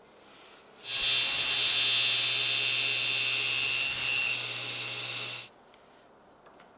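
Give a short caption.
Woodworking power tools cutting strips of walnut stock.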